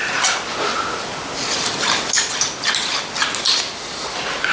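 Knife blade stroked back and forth over a slate sharpening stone, a series of light scrapes with a few sharper clicks. This is the finishing stage on the slate, smoothing the edge and taking off small burrs.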